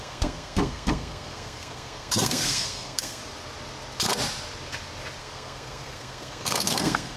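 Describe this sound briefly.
Steel C-frame ball joint press being worked onto a lower ball joint: a string of irregular metal knocks, clanks and short scraping bursts.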